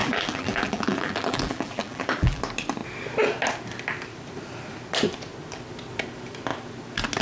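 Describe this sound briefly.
Pink silicone pop-it fidget toy having its bubbles pressed in: runs of quick soft pops and clicks in several clusters, with short pauses between them.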